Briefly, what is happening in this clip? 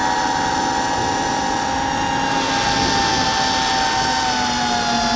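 The four brushless motors and propellers of a ZMR 250 mini racing quadcopter whine, heard from the onboard camera.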